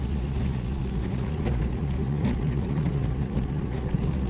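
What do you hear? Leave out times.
Steady rush of wind over a bike-mounted camera's microphone, with road-bike tyres rumbling on brick paving at about 45 km/h.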